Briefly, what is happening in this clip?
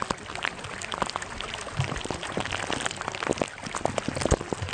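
Steady rain-like sound: a dense hiss full of small ticks and crackles, with a low steady hum underneath.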